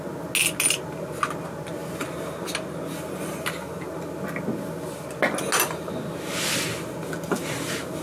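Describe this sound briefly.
Small metal parts of an ABU Ambassadeur 2500C baitcasting reel being handled and worked: scattered sharp clicks and clinks.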